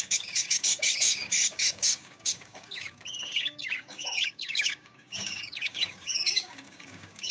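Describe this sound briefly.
A flock of budgerigars chattering.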